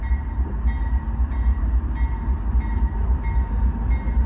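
CSX diesel locomotive creeping forward through the yard, its engine rumbling low, with its bell ringing steadily a little more than twice a second.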